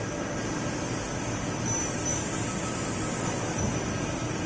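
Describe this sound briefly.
Hirung CNC lathe turning a metal bar.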